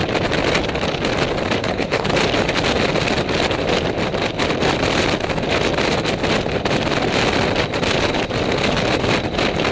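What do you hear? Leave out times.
Steady wind rushing over the microphone of a moving motorcycle, with the motorcycle's engine running underneath at an even cruising speed.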